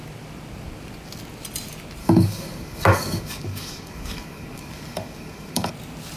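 A few short knocks and clatters of hard objects being handled, the loudest about three seconds in, over a low steady hum.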